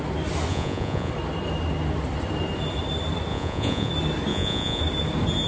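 Beijing Subway Line 6 train slowing to a stop at the platform: a steady low running hum, with a thin high-pitched squeal from the wheels and brakes starting about one and a half seconds in and rising to a higher pitch about a second later.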